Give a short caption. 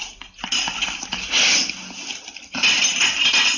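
Water rushing and splashing in loud surges.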